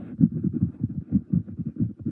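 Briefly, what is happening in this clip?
A run of dull, low thumps in quick succession.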